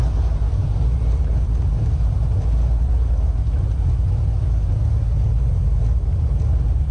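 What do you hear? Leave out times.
Old-body-style pickup truck's engine and exhaust, a steady deep rumble inside the cab while it is driven along at low speed.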